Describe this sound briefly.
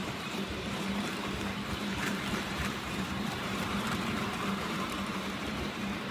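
H0 scale model freight train rolling past on the layout track: wheels rattling and clicking over the rails with a steady electric motor hum.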